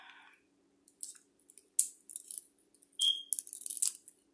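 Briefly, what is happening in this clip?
Hard-boiled egg being peeled by hand.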